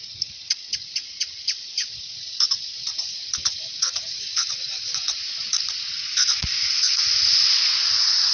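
Crickets chirping steadily in a high, even trill, with a scatter of short sharp clicks and ticks over it; the sharpest click comes about six and a half seconds in.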